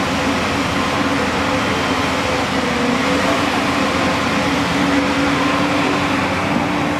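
JCB crawler excavator's diesel engine running steadily under working load, with a wavering hum, as the arm swings and the bucket digs into soil.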